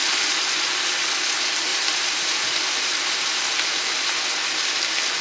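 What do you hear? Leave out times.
Sautéed pork, vegetables and freshly added fiddlehead fern greens sizzling in a frying pan as they are turned with a silicone spatula: a steady, even frying hiss.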